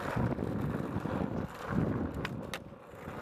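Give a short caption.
Skateboard wheels rolling over concrete and asphalt, with many sharp clacks of the board hitting the ground. The rolling noise changes abruptly a few times.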